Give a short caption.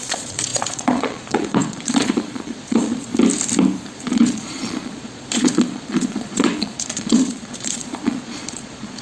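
Close-up chewing of a dry, dusty piece of Orsk cream edible clay.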